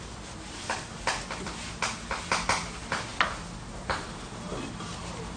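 Chalk writing on a chalkboard: an irregular run of sharp taps and short scrapes as strokes are made, which stops about four seconds in.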